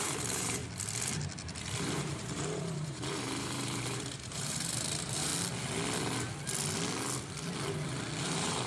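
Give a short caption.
Demolition derby cars' engines running and revving, several at once, their pitch rising and falling.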